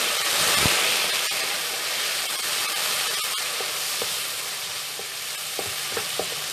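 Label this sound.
frying food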